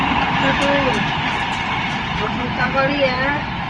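Rolling noise of an express train's coaches fading steadily as the train speeds away, with people's voices over it.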